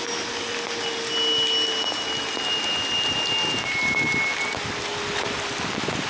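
Steady rain falling, with many single drops ticking close by. A faint thin high tone sounds for a couple of seconds midway.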